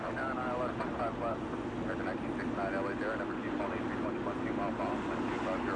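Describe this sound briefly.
Steady rumble of an Airbus A380's jet engines on final approach, mixed with road traffic, with indistinct voices over it.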